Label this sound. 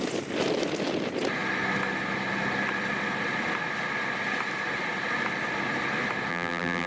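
wind, car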